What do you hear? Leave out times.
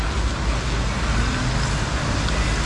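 Street traffic.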